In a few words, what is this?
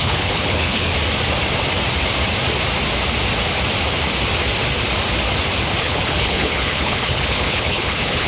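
static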